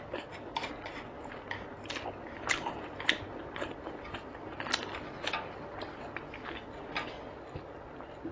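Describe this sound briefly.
Close-miked eating sounds: wet chewing with scattered sharp clicks.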